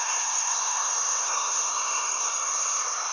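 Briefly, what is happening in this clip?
Electric motor-generator rotor of a Regenerative Acceleration Generator rig spinning up from standstill.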